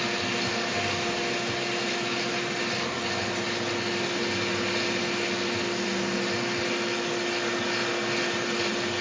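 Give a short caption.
CNC milling machine running a cut with coolant on: a steady whir and hiss carrying one constant hum-like tone, with no change in speed or load.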